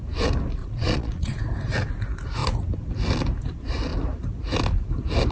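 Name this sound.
sand chewing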